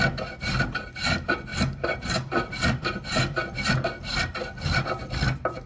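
Small brass hand plane, a reproduction Stanley No. 1, shaving the mahogany and basswood of a carved half hull in quick short strokes, about three a second. Each stroke is a dry scraping rasp. The planing stops abruptly at the very end.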